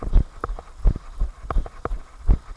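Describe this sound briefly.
Running footsteps of the runner carrying the camera, pounding on a tarmac path: a steady, even rhythm of low thuds.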